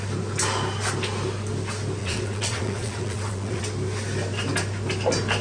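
Scattered light clicks and knocks, several over a few seconds, from tools and parts being handled, over a steady low hum.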